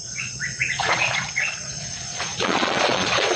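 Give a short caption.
Riverside ambience.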